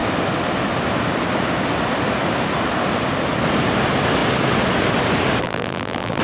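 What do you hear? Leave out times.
Steady rushing hiss of a waterfall cascade pouring into a rocky pool, with no break or rhythm.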